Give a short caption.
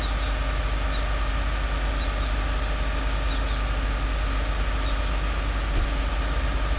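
Peterbilt 379 car carrier's diesel engine running steadily with a strong low rumble and a thin high whine, powering the hydraulics that position the loading deck.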